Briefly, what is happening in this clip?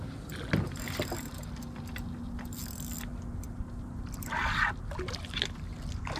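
A boat's outboard motor runs steadily at low speed while water slaps against the hull. A hooked fish is fought at the side of the boat.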